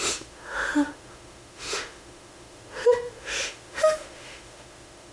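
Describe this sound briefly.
A woman's wet, snotty sneezes into a tissue.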